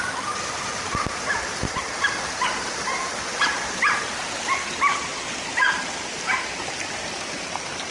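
Australian Shepherd dogs barking: a run of about fifteen short, high barks that stops about six and a half seconds in, over a steady hiss.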